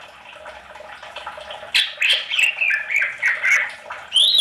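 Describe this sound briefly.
Caged green leafbird (cucak ijo) singing in bouts of quick, varied chirps and short whistled notes.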